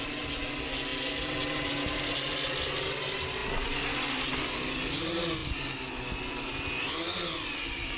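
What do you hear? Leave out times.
Home-built H-frame quadcopter in flight: four RCTimer 2830 1000Kv brushless motors spinning 10x4.5 propellers in a steady whine, the pitch swooping up and back down several times as the throttle changes.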